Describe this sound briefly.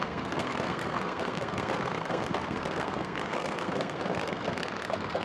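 Many fireworks and firecrackers going off at once across a city, merging into a dense, unbroken crackle and banging with no pause.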